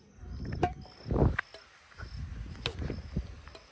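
Crickets chirping steadily, about two short high chirps a second, with a few sharp clicks and low rumbling bumps over them, the loudest bump about one and a half seconds in.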